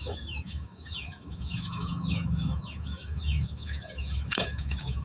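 Birds chirping throughout, then one sharp snap about four and a half seconds in as a plastic toy bow looses a suction-tipped arrow that knocks a small ball off its rack.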